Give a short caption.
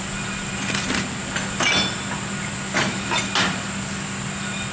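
Ohio Power & Light No. 3, a 0-6-0 steam switcher, working a passenger train at some distance.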